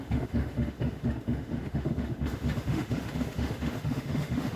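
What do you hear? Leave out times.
Jaw crusher running loaded with stone.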